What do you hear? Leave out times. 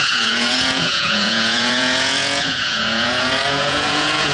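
BMW E30 drifting: its engine is revved hard, rising and falling over and over, while the rear tyres squeal steadily.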